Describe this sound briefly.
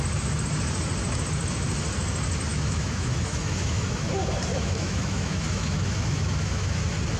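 Steady outdoor background noise: an even hiss with a low rumble underneath, holding level throughout with no distinct calls or knocks.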